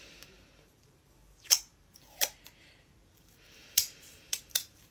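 Plastic cosmetics tube being handled and worked open by hand: a scatter of about seven sharp little clicks with soft rustling between them.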